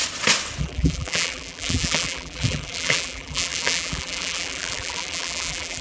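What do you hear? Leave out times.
A hand tool chopping at the ground in dense grass.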